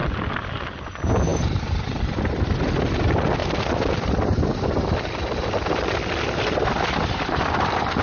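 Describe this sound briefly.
Riding noise recorded on a moving motorcycle.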